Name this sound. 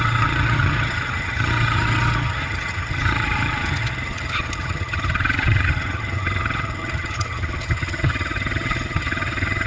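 dirt bike engine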